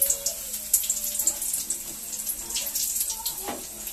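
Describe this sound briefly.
Chicken pieces deep-frying in a small pan of hot oil, sizzling with a steady high hiss and constant crackling, with a few sharper pops.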